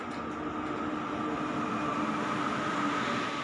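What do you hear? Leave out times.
Electric-locomotive-hauled passenger train pulling into a station platform.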